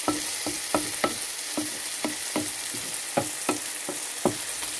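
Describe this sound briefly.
Chopped vegetables sizzling in a frying pan with a steady hiss, while a wooden spatula stirs them and knocks against the pan.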